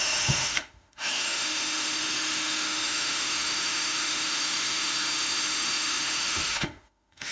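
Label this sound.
power drill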